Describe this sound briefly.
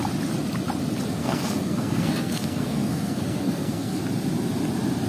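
Steady rush of river water pouring through a sluice gate in a strong current, an even low noise with no change.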